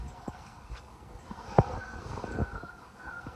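Scattered soft knocks and taps as a border collie puppy is handled and moves about on a quilt; the loudest is a sharp click about two seconds in. A faint, thin, wavering high whimper comes from the puppy in the second half.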